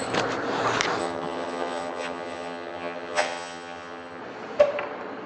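Handling noise as a phone's microphone brushes against a jacket: rustling that fades, broken by a few sharp clicks, the last of them near the end and the sharpest.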